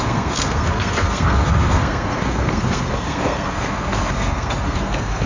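Footsteps of people walking on pavement, heard as irregular short clicks, with low handling rumble on a handheld phone's microphone as the person filming moves along.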